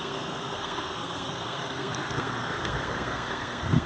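Steady rushing splash of a decorative pond fountain, its spray falling back into the water. A brief soft knock comes just before the end.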